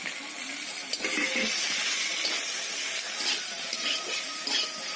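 Bathua (lamb's quarters) greens frying and sizzling in a metal wok while a metal spatula stirs them, scraping and tapping against the pan now and then.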